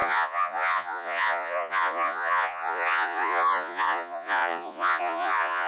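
Several men shouting over one another while a dog barks and yelps at a captured porcupine.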